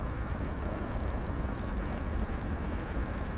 summer night ambience on the balcony of babica house
(SD702, Audio Technica BP4025)
Maribor, Slovenia, July 2012